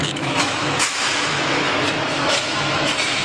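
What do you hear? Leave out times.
Floor hockey play: repeated sharp clacks of hockey sticks striking the ball and each other.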